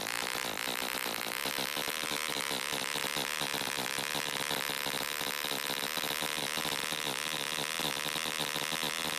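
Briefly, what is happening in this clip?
Allen Mercury AM 10 1 cc model diesel engine running steadily, rich and slow, swinging an 8x4 propeller on its first run.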